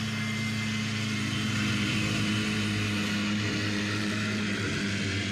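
Two small children's snowmobiles, Arctic Cat Kitty Cats, running steadily with their little engines going as they ride over snow; the engine sound cuts off abruptly near the end.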